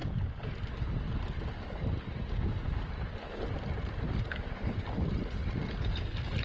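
Wind buffeting the microphone of a camera on a moving mountain bike, a steady low rumble, with the bike's tyres and frame rattling and crackling over the dirt trail, getting busier and louder in the last couple of seconds.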